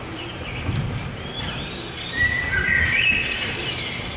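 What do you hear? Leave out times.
A chorus of birds chirping and trilling in quick, overlapping high calls, with a dull thump of bare feet on the wooden floor now and then.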